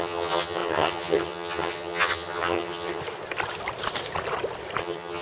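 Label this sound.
kayak paddle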